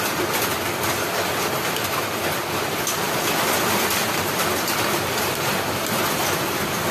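Metal ladle stirring and scraping a thick, sticky glutinous-rice kalamay mixture in a wok, with a few light scrapes and clicks, over a steady rushing noise.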